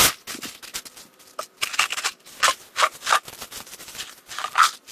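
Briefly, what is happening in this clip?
Small gravel stones clicking and clattering in scattered bursts as gravel is spread by hand from a bucket.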